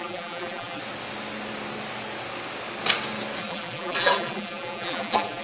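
Foam disc bulkheads handled and set down on a wooden table: a few light taps and scrapes about two and a half, four, and five seconds in, over a steady low hum.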